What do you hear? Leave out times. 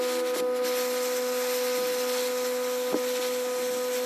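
Hot air rework station blowing hot air through its nozzle onto a chip to melt the solder: a steady rush of air with a constant whine from the blower.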